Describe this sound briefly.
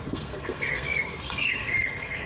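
Songbirds singing in bursts of quick, high chirps and warbles over a steady outdoor background hiss, with an occasional sharp knock.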